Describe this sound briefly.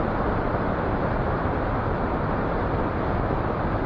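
Light aircraft's propeller engine running steadily in flight, mixed with heavy wind rush over an outside-mounted microphone. The noise holds level throughout.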